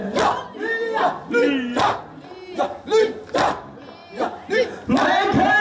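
A group of male mourners calling out together between lines of a noha, with sharp chest-beating (matam) strikes about every second and a half. The reciter's sung line comes back in near the end.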